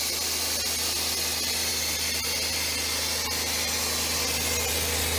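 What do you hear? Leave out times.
Atlas Copco XAS37 portable air compressor's diesel engine running steadily, a low even drone with a hiss on top.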